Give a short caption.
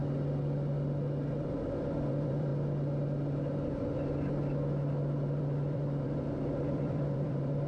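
Twin turboprop engines and propellers of a LET L-410 in cruise-descent, heard from inside the cockpit as a loud, steady drone.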